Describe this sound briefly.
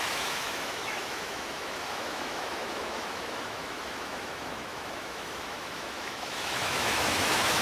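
Sea surf: waves breaking, with a steady rush of water between them.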